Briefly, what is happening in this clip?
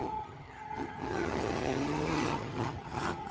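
Monster truck's engine revving hard up and down, over and over, during a freestyle run, with a couple of heavy thuds from the truck hitting the dirt.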